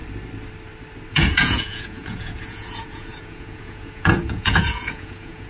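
A kitchen utensil scraping and knocking against the bottom of a stainless steel pot of water, in two short bursts: one about one and a half seconds in, another about four seconds in.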